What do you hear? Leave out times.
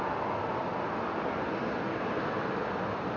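Airliner engines running loudly, a dense steady noise.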